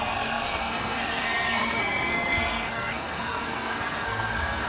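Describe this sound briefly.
Electric heat gun blowing steadily with a motor hum and whine, shrinking heat-shrink butt connectors on spliced motorcycle stator wires.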